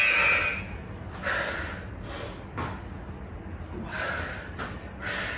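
A woman's short, sharp breaths of exertion, about five of them roughly a second apart, as she works through kettlebell side lunges.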